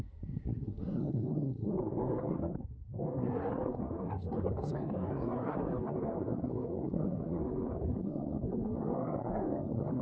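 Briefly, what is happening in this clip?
Wind buffeting the microphone: a loud, gusty low rumble that rises and falls.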